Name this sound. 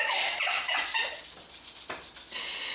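laughter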